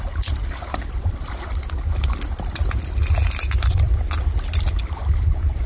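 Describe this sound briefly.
Scattered clicks and knocks of twigs and split kindling being handled and set onto a small wood cooking fire, over a continuous low, gusting rumble of wind on the microphone.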